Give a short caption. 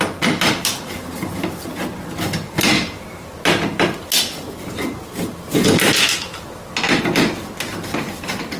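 Screwdriver work on the sheet-metal back of an LCD TV panel.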